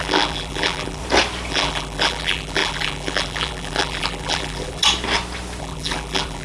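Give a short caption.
Close-miked chewing of a crunchy pickle.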